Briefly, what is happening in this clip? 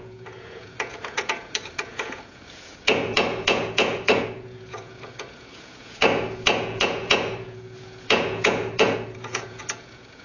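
A hammer tapping the handle of a flathead screwdriver set against a front axle nut, in short runs of quick sharp strikes with brief pauses between. The nut's collar is being staked down into the CV shaft to lock it in place.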